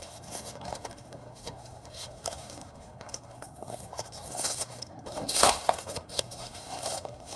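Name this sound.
plastic packaging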